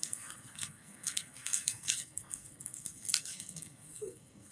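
Monosodium glutamate crystals trickling from a small plastic sachet into a plastic bottle: a faint, irregular patter of tiny ticks, a few louder ones around the middle.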